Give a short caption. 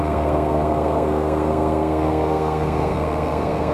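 A motor running at speed.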